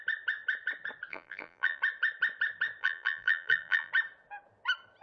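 White-tailed eagle giving its rapid, cackling call, a fast even series of short high notes at about six a second. The series breaks off briefly about a second in, runs on until near the end, and a few shorter, different calls follow.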